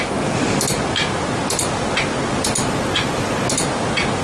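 Computer mouse buttons clicking faintly, single clicks mixed with quick double clicks, about a dozen in all.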